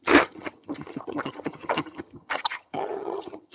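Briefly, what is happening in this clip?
Close-miked eating of miso vegetable ramen.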